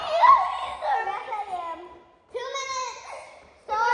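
Young children's high-pitched voices, vocalizing and chattering without clear words, with a short break a little past halfway.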